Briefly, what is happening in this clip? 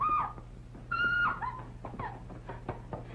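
Three short, high-pitched yelping cries.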